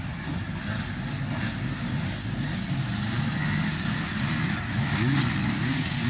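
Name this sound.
dirt bike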